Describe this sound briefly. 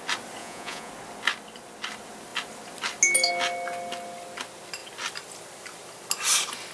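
A person eating from ceramic bowls with chopsticks: scattered light clicks and taps of chopsticks against the bowls, chewing, and a few longer rustling, scraping bursts as rice is pushed from the lifted bowl.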